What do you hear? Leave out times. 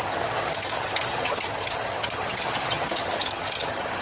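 Irregular sharp clicks and small rattles from a hammock's suspension strap and hardware being worked and fastened at a tree trunk, over a steady high insect drone.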